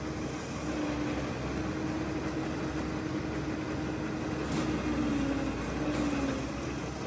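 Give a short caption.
Engine-driven forage chopper-blowers running steadily, cutting green fodder stalks and blowing the chopped silage out through their spouts.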